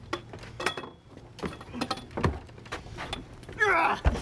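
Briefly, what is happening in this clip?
Scattered knocks and thumps of people scrambling on a wooden deck and playset.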